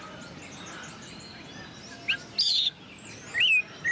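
Oriental magpie-robin (kacer) singing loudly over faint background chirping. About two seconds in it gives a short note and a scratchy phrase, then two loud slurred whistles near the end.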